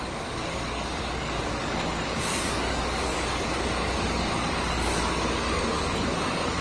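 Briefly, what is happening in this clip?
Rear-loader garbage truck running steadily as it creeps along the street, engine and road noise together.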